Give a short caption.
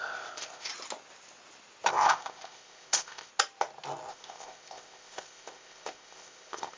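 A small screwdriver undoing screws and the plastic case of a sound-activated LED light being handled and pried open: scattered clicks, light scrapes and small knocks on a wooden tabletop.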